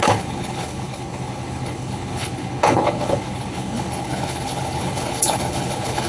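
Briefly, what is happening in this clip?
Sauce being stirred in a stainless steel pot as it thickens, the utensil clinking against the metal a few times.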